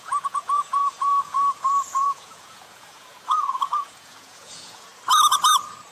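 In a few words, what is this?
zebra dove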